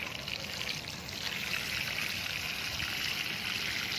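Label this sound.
watering can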